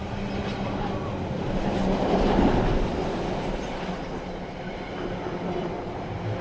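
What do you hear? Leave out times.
Freight train wagons rolling past with a continuous rumble and repeated clicks of wheels over rail joints, with a faint, steady high wheel squeal.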